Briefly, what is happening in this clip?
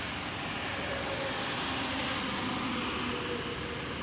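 Street traffic: motor vehicles passing one after another over a steady background, each rising and fading.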